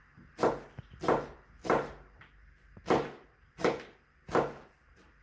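A kitchen knife slicing through onion and striking a plastic chopping board, six strokes over about four seconds.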